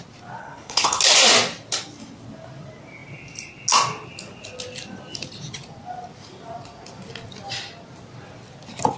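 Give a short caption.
Scattered handling noises of papercraft work: light taps, clicks and rustles of cardboard and paper.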